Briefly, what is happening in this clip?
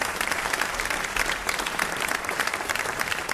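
Audience applauding: many hands clapping in a dense, steady stream of claps, swelling just before and holding strong throughout.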